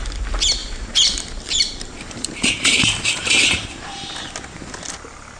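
A large iron wok being handled and set down on the stones of a wood fire: a few short scraping rustles and two sharp knocks about half a second apart, near the middle.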